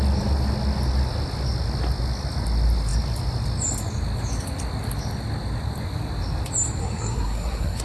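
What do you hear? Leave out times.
Outdoor ambience: a steady drone of crickets and a few short bird chirps over a constant low rumble.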